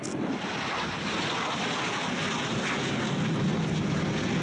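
Jet noise from a Chengdu J-10 fighter flying overhead: a loud, steady rushing rumble that grows slightly louder and deeper toward the end.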